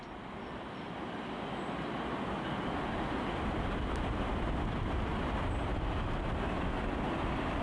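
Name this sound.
train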